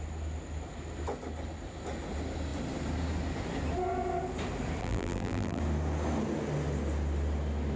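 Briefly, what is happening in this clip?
Twin ALCO WDM-3D diesel locomotives hauling an express train past the platform. The engines' low rumble grows louder as they approach.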